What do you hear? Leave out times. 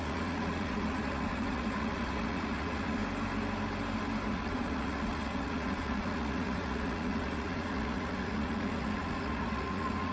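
SkyJack ZB2044 telehandler's Cummins diesel engine idling.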